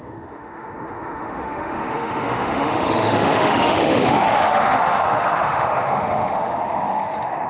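A vehicle passing along the road: its noise swells to a peak about three and a half seconds in, then fades away.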